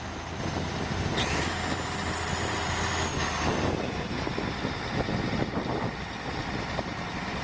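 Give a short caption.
Case IH 4894 tractor's diesel engine running steadily at idle, heard up close.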